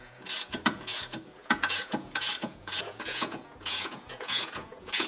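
Hand ratchet clicking in quick back-and-forth strokes, about three clicks a second, undoing the bolts of a front brake caliper.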